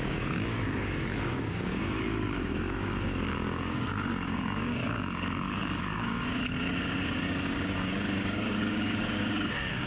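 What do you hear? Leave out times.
Several motocross bikes running hard on the track, their engines revving up and falling back again and again as they accelerate and shift. The engine notes overlap.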